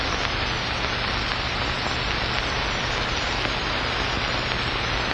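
Steady hiss with a low, even hum from an old kinescope film soundtrack, with no programme sound over it.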